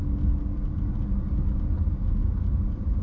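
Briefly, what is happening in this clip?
Steady low rumble of a car driving: engine and tyre noise, with a faint steady hum and no sudden events.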